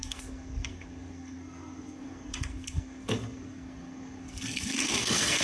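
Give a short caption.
Light clicks and taps of die-cast toy cars being handled.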